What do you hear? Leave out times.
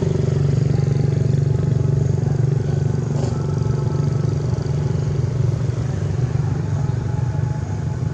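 A motor vehicle's engine running steadily, a low hum that slowly grows fainter.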